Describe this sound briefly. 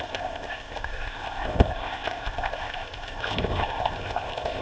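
Underwater ambience picked up by a camera held just below the surface: water gurgling and sloshing around it, with scattered small clicks and crackles.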